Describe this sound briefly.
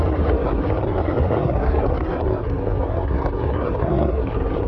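Steady wind rush buffeting the microphone while riding, a loud, even roar with no clear engine tone.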